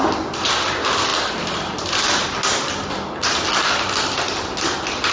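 Packaging being handled and opened by hand: an irregular run of scratchy rustling and crinkling, with a few light taps.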